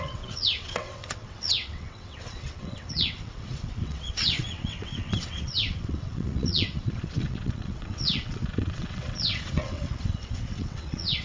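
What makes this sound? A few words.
bird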